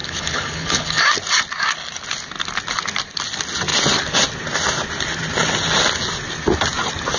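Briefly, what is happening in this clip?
Plastic bubble wrap crinkling and clicks from handling a red plastic hand-crank emergency flashlight, irregular.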